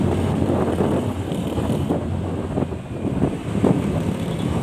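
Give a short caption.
Motorcycle riding in city traffic: the engine's steady hum under rough wind buffeting on the microphone.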